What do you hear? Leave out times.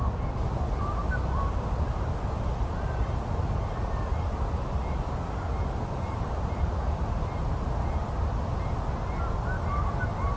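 Birds calling faintly with short chirps and a regular ticking call, over a steady low rumble.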